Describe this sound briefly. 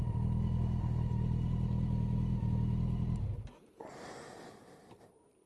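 Motorcycle engine running steadily at low revs.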